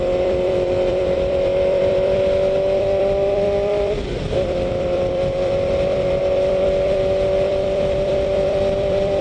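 Yamaha R1 inline-four sport bike with a Toce exhaust pulling at highway speed. Its engine note climbs slowly, breaks and drops in pitch at an upshift about four seconds in, then climbs again, with wind rush on the microphone underneath.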